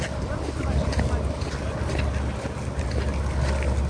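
Wind buffeting a phone microphone with a steady low rumble, with the light scuffs of footsteps on a paved path.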